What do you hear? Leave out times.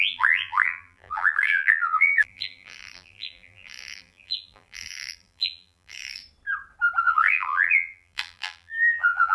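White-rumped shama (murai batu) singing.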